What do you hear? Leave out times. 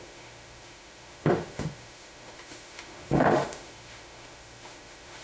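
Wooden spoon knocking and scraping against a glass bowl while stiff marshmallow fondant is stirred by hand: a few irregular knocks.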